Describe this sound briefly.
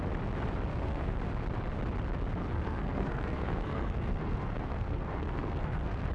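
J-2X liquid-hydrogen/liquid-oxygen rocket engine in a static test firing: a loud, steady, unbroken noise, heaviest in the low end.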